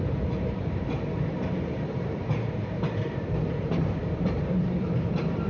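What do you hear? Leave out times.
Postojna Cave's tourist train running along its rails: a steady low rumble with scattered clicks from the wheels.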